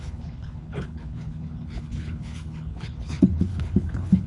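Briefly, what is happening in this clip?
Miniature Schnauzer puppy panting over a steady low hum.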